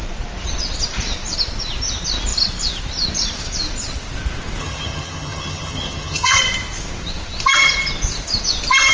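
Wild crow giving three short, harsh, bark-like calls about a second apart, mimicking a dog's "woof woof woof" bark rather than cawing. Faint high twittering of small birds runs before and around the calls.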